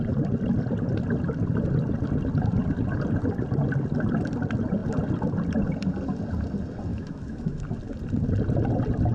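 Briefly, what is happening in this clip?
Muffled, churning rush of water as picked up by a camera held underwater.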